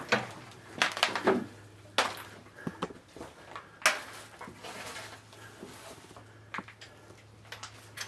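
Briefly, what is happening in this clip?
Rusted metal chainsaw parts and basement debris clattering and scraping as they are handled and set down.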